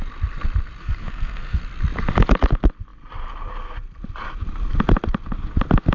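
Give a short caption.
Enduro mountain bike rattling and thudding over a rocky dirt trail at speed, a dense, uneven run of knocks from tyres, suspension and frame hitting stones.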